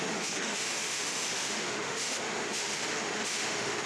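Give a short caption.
Whole unpeeled potatoes tumbling off a roller conveyor and dropping onto steel: a dense, steady clatter of many small knocks over the noise of the running processing line.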